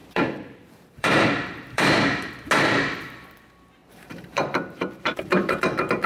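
Hammer striking a rusted rear brake disc rotor four times, each blow ringing out, to break the rotor free from the wheel hub. After that comes a quick run of rattling metal clicks as the loosened rotor is worked off by hand.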